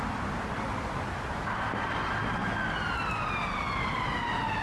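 A siren wailing starts suddenly about two seconds in, its pitch sliding slowly down and then swinging back up at the very end. A light knock sounds just after it starts, over steady outdoor background noise.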